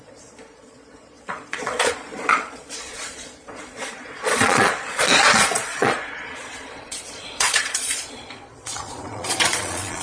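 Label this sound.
dishes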